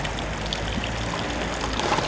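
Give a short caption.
Bicycle tyres rolling over a fine gravel path.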